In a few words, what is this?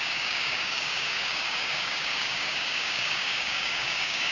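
waterfall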